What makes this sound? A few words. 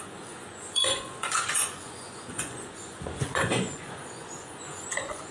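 glassware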